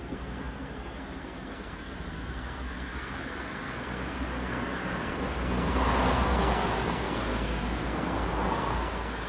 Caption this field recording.
Recorded near a traffic bridge over a railway. In the distance a makeshift "band" with brass and drums plays some tunes to get money from people living in apartment blocks. I like how that sound disappears in the equally rhythmic sound of cars passing by. Recorded with Superlux S502 Stereo ORTF mic and a Zoom F8 recorder.